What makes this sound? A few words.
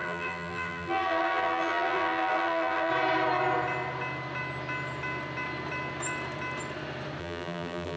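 train horn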